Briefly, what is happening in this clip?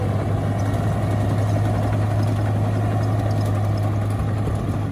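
Komatsu D68E crawler bulldozer's diesel engine running steadily with a strong low hum as the dozer pushes soil with its blade.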